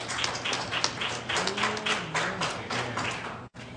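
Quick hand clapping, a run of sharp claps at about five a second.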